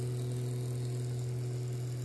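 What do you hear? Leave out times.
New Holland 8060 combine harvester's diesel engine running steadily, its exhaust giving a loud, deep, even drone with a constant low hum.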